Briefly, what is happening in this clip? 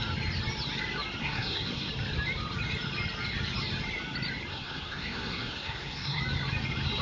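Many red-winged blackbirds calling at once, a dense, continuous tangle of overlapping chirps and short slurred calls, over a steady low background rumble.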